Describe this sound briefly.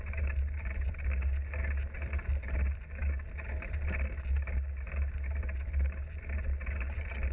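Steady, loud low rumble of a vehicle in motion, unbroken throughout.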